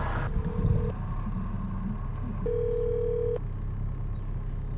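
Phone ringback tone playing through an iPhone on speakerphone as an outgoing call rings: two steady beeps, the second about a second long, over a low steady rumble.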